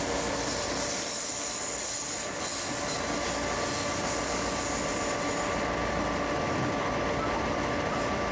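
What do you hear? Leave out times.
EMD FL9 diesel locomotive running along the track, heard from inside the cab: the steady sound of its EMD 567 prime mover mixed with wheel-on-rail noise.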